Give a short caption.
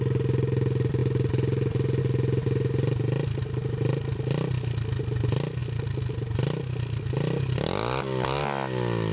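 BFD Ares 125cc pit bike's single-cylinder four-stroke engine idling on its stand.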